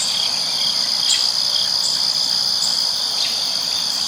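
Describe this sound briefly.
Steady, high-pitched insect chorus trilling without a break, with faint short ticks scattered through it.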